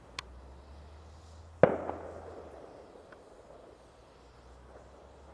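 A firework bang about one and a half seconds in, with a quick second report and a long echoing tail over the frozen lake. A faint crack comes shortly before it and a few light pops after it.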